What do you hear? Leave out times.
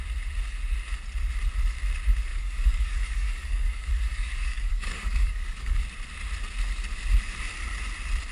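Dog sled gliding along a packed snow trail: the runners hiss steadily over the snow, under a fluctuating low rumble of wind and motion on the microphone.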